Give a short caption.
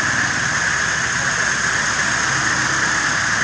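Motorcycle and motorcycle-rickshaw engines running as they ride through a flooded street, over a steady high hiss.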